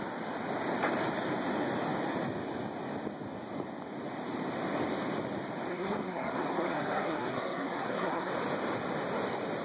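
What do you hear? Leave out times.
Ocean surf washing over a flat rock shelf, with small waves breaking on the rocks.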